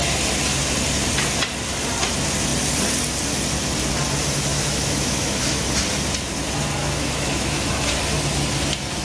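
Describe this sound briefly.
Meat sizzling on a Korean barbecue grill: a steady, loud hiss over a low hum.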